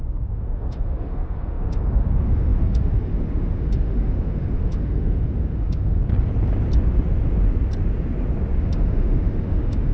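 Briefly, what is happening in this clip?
Deep, steady rumble of a glacier's calving face collapsing, huge blocks of ice breaking apart and falling.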